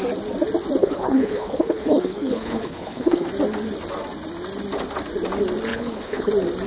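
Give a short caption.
A loft of caged domestic pigeons cooing, many birds' low rolling coos overlapping without a break.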